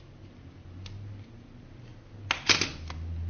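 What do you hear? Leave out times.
Small sharp clicks and taps of a plastic pry tool and phone parts as a Sony Xperia Z5 Compact is worked on by hand: a few spaced-out clicks.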